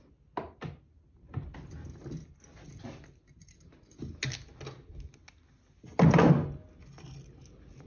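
Links of heavy-gauge silver chain clinking and rattling against each other as the chain is twisted by hand in a bench vise to form curb chain, with a louder clunk about five and a half seconds in.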